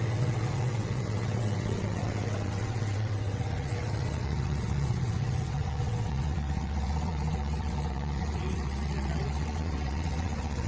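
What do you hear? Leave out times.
Ducati Panigale V2's 955 cc Superquadro V-twin engine idling steadily just after being started.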